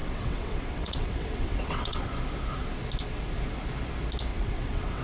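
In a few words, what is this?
computer mouse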